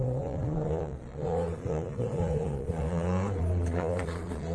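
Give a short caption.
Off-road 4x4 truck engines revving hard, the pitch rising and falling with the throttle.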